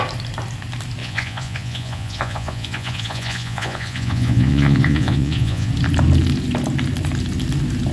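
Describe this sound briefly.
A tempering mix and dried red chillies sizzle in hot oil in a clay pot, with scattered crackling pops over a steady low hum.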